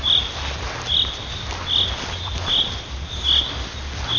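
A high, short chirp repeated steadily about every 0.8 seconds, six times, from a small animal calling, with a low rumble underneath.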